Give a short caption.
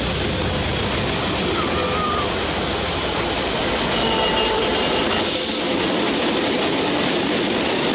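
Class 37 diesel locomotive's English Electric V12 engine working under power with a high turbocharger whistle as it passes.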